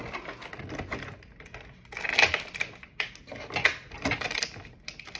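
Clear plastic toy packaging crinkling and crackling as it is handled and opened, in uneven bursts of rapid crackles, loudest about two seconds in and again just before the end.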